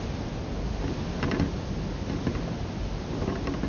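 Wind rumbling on the microphone outdoors, a steady rush, with faint scuffs as a folding e-bike's tire churns through muddy grass under throttle.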